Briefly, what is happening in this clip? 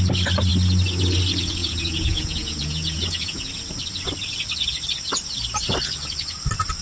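Knife work on a thin wooden stick, with about four sharp knocks of wood on the wooden plank.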